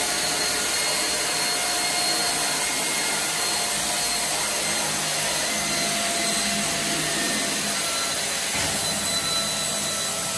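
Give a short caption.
Homemade robot vacuum cleaner running, its three-phase suction motor giving a steady rushing whine whose pitch wavers slightly as the robot moves about.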